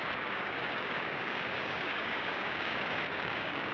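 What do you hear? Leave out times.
Steady rushing noise of wind over the microphone together with motorcycle road noise, on a moving motorcycle.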